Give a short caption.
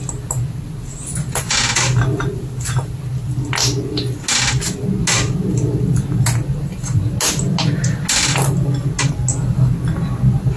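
Irregular light clicks and taps from a food-colouring pen being uncapped, handled and dabbed onto a hard-iced cookie on a glass plate, over a low steady hum.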